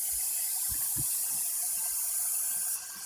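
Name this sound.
spray can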